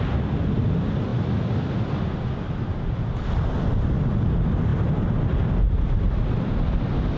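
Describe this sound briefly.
Ocean surf breaking on a sandy beach and against rocks, a steady wash of waves.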